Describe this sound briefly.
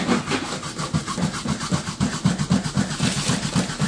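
The hand tool of a portable carpet-and-upholstery spot cleaner is scrubbed back and forth over cloth upholstery.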